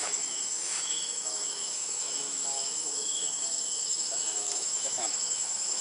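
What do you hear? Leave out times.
Insects droning steadily in a high, continuous tone.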